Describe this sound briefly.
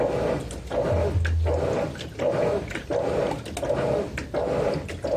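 GE 15 kg top-load washing machine agitating a load of towels in a full tub during the wash stage: rhythmic sloshing and churning of water with each agitator stroke.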